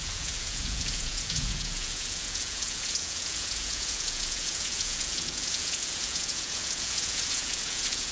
Carrer de les Eres, Masriudoms, Tarragona, Spain - Masriudoms Foothills Thunderstorm
Recorded with a pair of DPA 4060s into a Marantz PMD661